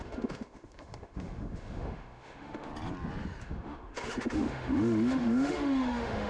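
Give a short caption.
Enduro motorcycle engine revving while being ridden, its pitch rising and falling over and over with the throttle.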